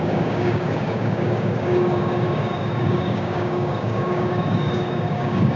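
CN freight train's boxcars and intermodal cars rolling past: a steady rumble of wheels on rail, with faint high tones coming and going.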